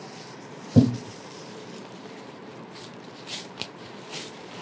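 Plastic bubble-wrap sleeve crinkling in a few short rustles as it is pulled off a lens, after a single soft thump about half a second in.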